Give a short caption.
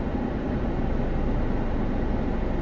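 Steady engine and road rumble of a car moving slowly, heard from inside the cabin.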